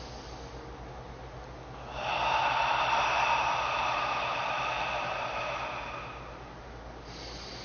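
A man doing a deep belly-breathing exercise: a soft nasal inhale ends about half a second in, then a long exhale through the open mouth runs for about four and a half seconds, and another inhale starts near the end.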